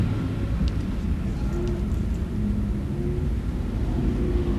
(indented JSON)
{
  "title": "Berlin: Vermessungspunkt Friedelstraße / Maybachufer - Klangvermessung Kreuzkölln ::: 17.12.2010 ::: 17:59",
  "date": "2010-12-17 17:59:00",
  "latitude": "52.49",
  "longitude": "13.43",
  "altitude": "39",
  "timezone": "Europe/Berlin"
}